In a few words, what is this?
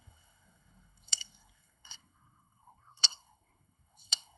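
kitten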